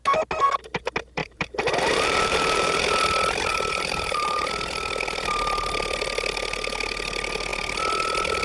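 Baby Lock Intuition embroidery machine stitching at triple playback speed: choppy stop-start for the first couple of seconds, then the motor spins up with a rising whine about two seconds in and runs on steadily in a high whine that steps slightly up and down in pitch.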